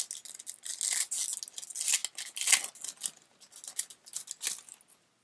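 Foil booster-pack wrapper being torn open and crinkled as the cards are pulled out, a crackly tearing and rustling that thins out to occasional small rustles about four and a half seconds in.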